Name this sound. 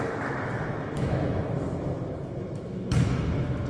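whistle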